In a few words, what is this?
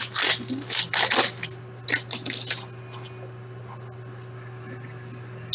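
card pack wrapper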